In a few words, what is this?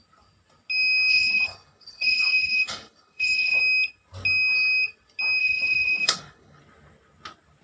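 buzzer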